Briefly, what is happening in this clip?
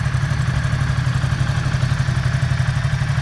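A 2018 Ducati Multistrada 1260's 1262 cc V-twin idling steadily.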